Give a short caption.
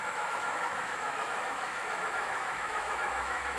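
Hornby OO gauge model Merchant Navy class locomotive running on model track with a steady hiss-like running noise.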